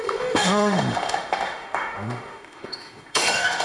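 Glass or crockery smashing on the floor: a sudden loud crash with ringing shards about three seconds in, with an earlier, similar clatter near the start, between a voice's drawn-out calls.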